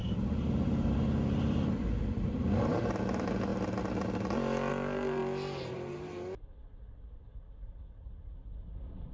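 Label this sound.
car engine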